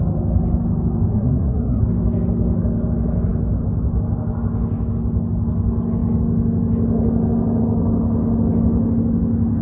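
A steady low drone with a held tone and lighter tones above it, swelling slightly in the second half.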